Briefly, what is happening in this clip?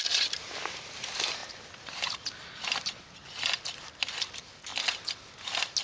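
Scratchy rustling and small clicks from hands working an ice-fishing tip-up's line spool as the line pays out into the hole under a sounder weight.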